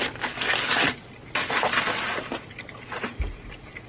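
Aluminium foil crinkling as it is handled, for about a second, then a second shorter burst of crinkling; after that it is quieter, with faint clicks.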